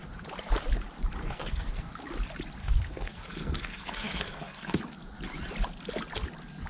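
Hooked striped bass splashing and thrashing at the surface in shallow water, in short irregular bursts, with wind gusting on the microphone.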